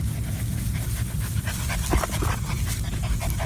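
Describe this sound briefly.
Six-week-old German Shepherd puppies panting close up, over a steady low rumble.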